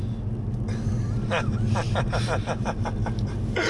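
Steady low drone of a moving van's engine and road noise heard inside the cabin, with a man laughing in a quick run of short bursts from about one and a half seconds in.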